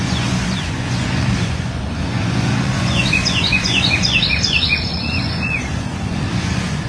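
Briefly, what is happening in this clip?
An F1 Savannah cat purring, a low rumble that swells and fades with each breath.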